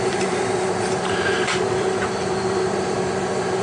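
Steady hum of a running Tektronix TLS216 logic scope's cooling fan, with a single light click a little under two seconds in.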